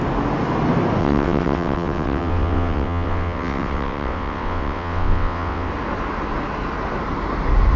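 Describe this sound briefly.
City street traffic.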